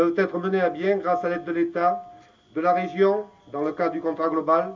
Lussas, Etats Généraux du documentaire 1999, Mayors opening speech
Lussas, France, 15 August 1999, ~21:00